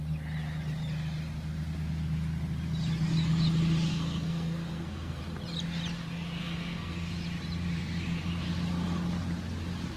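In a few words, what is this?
birds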